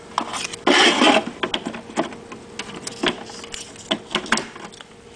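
Handling noise: irregular clicks and knocks from small plastic toys and the camera being moved about, with a brief rustle a little over half a second in.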